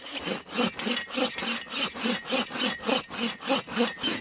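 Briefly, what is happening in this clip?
Hand saw cutting through a wooden log with quick, even back-and-forth strokes.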